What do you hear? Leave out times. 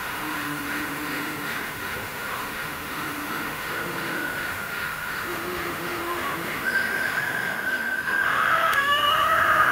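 Bees buzzing faintly around flowering lavender, the buzz coming and going as they fly between the flowers.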